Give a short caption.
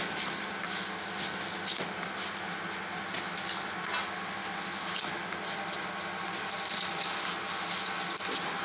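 A gloved hand kneading raw spiced lamb mince in a bowl, giving irregular wet squelches and slaps over a steady machine hum.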